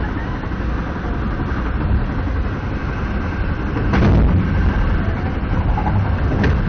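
Metra BNSF commuter train running at speed: a loud, steady rumble of steel wheels on the rails, with two sharp bangs, one a little past halfway and one near the end, as the wheels strike track switches and rail joints.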